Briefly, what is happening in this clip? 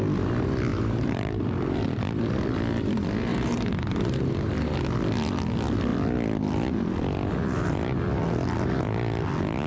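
Pit bike's small single-cylinder engine being ridden hard.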